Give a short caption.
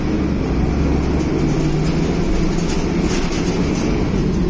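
Ikarus E94.53 bus heard from inside the passenger cabin while driving: steady engine and road rumble with a low whine that slowly rises and falls in pitch as the bus speeds up and slows, and a few brief knocks and rattles.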